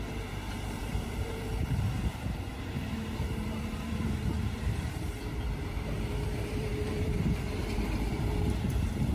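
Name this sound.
excavator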